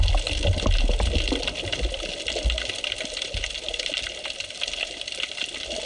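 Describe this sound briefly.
Water sloshing and bubbling around an underwater camera, with dull low thumps as the swimmer moves near the surface.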